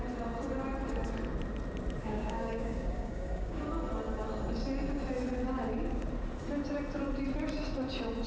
Station hall, Den Haag Centraal, sirens test
The Hague, The Netherlands, 7 February 2011